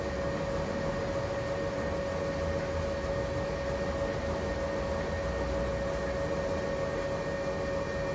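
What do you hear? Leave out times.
Commercial front-load washing machine running as its drum tumbles laundry: a steady motor whine over the hum of the turning drum.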